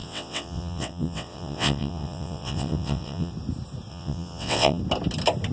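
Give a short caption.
Hand tools and metal parts clicking and clattering as they are worked, with irregular sharp clicks over a rustling handling noise.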